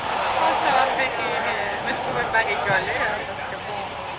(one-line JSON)
{"date": "2008-08-27 15:49:00", "description": "Near Schaerbeek, telephone conversation in the train", "latitude": "50.89", "longitude": "4.41", "altitude": "24", "timezone": "Europe/Brussels"}